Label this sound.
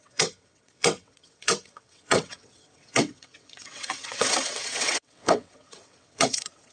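wood chopping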